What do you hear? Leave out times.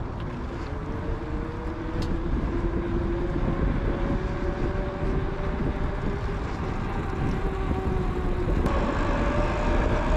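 Bafang BBSHD 1000 W mid-drive e-bike motor whining under power, its pitch climbing steadily as the bike gathers speed.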